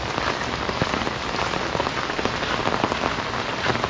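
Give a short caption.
Steady rain falling and pattering on surfaces, a dense hiss of drops.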